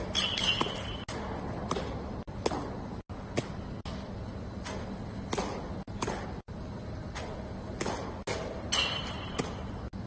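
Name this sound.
catcher's mitt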